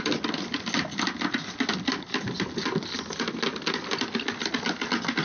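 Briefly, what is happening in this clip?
Several 45-day-old lambs sucking milk from the rubber teats of a plastic multi-teat bucket feeder: a fast, continuous patter of sucking clicks.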